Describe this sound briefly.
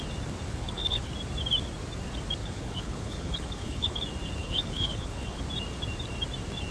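Jupiter's radio emissions, recorded by a spacecraft and converted to sound: a steady hiss with a continuous high band of short flickering chirps over a faint steady tone.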